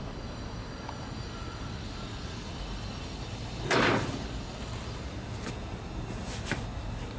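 The hinged sheet-metal electrical box of an LG system air conditioner's outdoor unit swung open by hand, giving one sudden short clunk a little past halfway, with a smaller click near the end. A steady low background rumble runs underneath.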